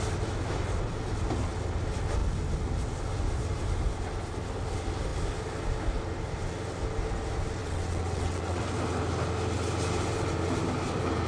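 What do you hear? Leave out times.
Hitachi 470 tracked excavator's diesel engine running steadily at working revs during demolition work: a deep drone with a steady whine over it.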